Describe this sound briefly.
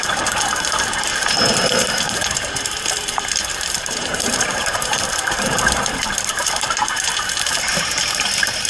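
Underwater sound of scuba diving.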